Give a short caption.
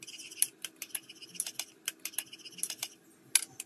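Metal spoon stirring a thick yogurt and mayonnaise sauce in a small ceramic cup. It clinks and scrapes against the cup's sides in quick, uneven strokes.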